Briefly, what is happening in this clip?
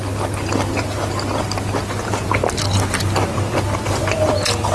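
Close-up chewing and mouth sounds with a metal spoon clinking in a ceramic soup bowl of sayur asem.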